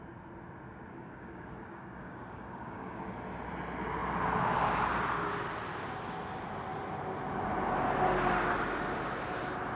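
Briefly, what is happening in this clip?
Jet engines of a Boeing 747-8 freighter running steadily with a held whine as it taxis onto the runway.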